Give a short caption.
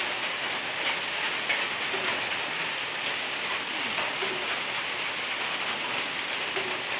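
Rain falling steadily on a corrugated zinc roof, a noisy, dense, even hiss.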